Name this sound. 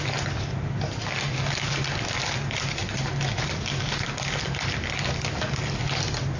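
desoldering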